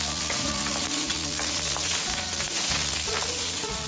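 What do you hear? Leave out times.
Chopped onion, ginger and green chillies sizzling in hot oil in a frying pan, stirred and scraped around with a wooden spatula.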